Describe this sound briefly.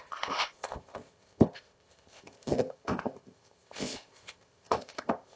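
Irregular clicks, taps and scrapes of metal parts being handled and fitted together as a cast-iron belt lacer with brass combs is reassembled by hand.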